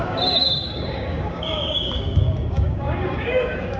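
Two short, high whistle blasts from a wrestling referee's whistle; the second is lower in pitch. Shouting voices can be heard around them.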